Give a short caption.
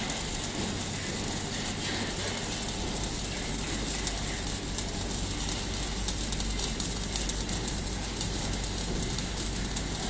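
Automatic MIG welding torches of a pallet racking beam welder arcing on a beam.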